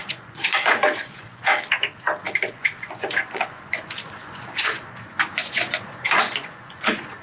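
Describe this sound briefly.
Plastic battery-tray parts on a Harley-Davidson Road Glide being handled and fitted into place: an irregular series of sharp clicks, knocks and rattles.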